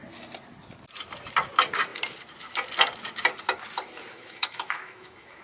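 Irregular light clicks and taps of hand work on a car's hood latch mount and its bolts, clustered between about a half and four and a half seconds in.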